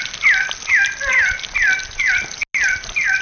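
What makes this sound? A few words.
animal call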